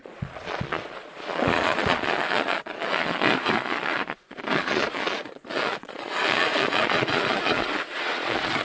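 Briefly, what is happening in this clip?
Snowboard sliding and carving fast through deep powder snow, with wind rushing over the camera microphone: a loud, continuous rush with a few brief dropouts.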